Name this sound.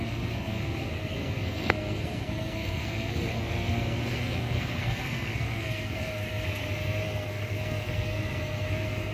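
car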